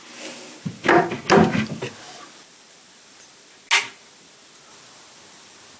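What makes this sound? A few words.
switch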